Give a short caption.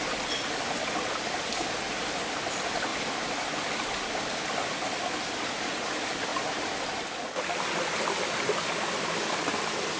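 A small stream running over rocks.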